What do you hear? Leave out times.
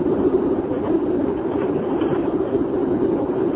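Steady road and engine noise inside the cabin of a 1996 Daewoo Cielo on the move, picked up by a mobile phone.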